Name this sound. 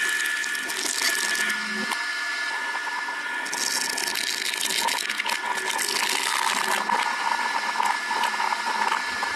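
shredder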